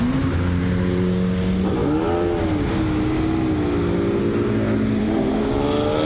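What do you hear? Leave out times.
A procession of sports cars, Porsche 911s among them, driving past one after another, their engines revving up and falling back as each goes by.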